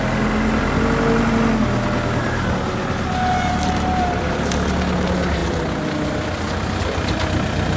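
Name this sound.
forklift engine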